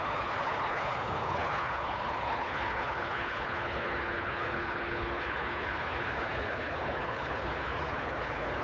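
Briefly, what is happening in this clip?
Emirates Airbus A380's four turbofan engines running on the runway: a loud, steady jet rush that holds at a constant level.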